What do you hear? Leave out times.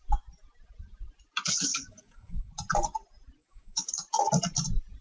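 Computer keyboard typing in several short bursts of keystrokes, with brief pauses between them.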